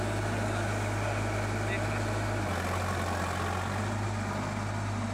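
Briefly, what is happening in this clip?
Sonalika DI 745 III tractor's diesel engine running under load while it drives a rotavator through dry soil; the engine note dips and recovers several times.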